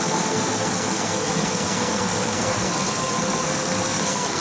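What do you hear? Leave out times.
Small rocky stream running, water spilling over a low cascade between boulders into a pool: a steady rush with faint humming tones that slowly shift in pitch.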